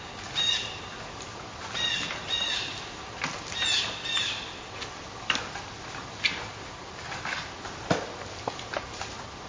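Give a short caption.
Red stag thrashing a downed tree with its antlers: scattered sharp cracks and knocks of wood and branches breaking.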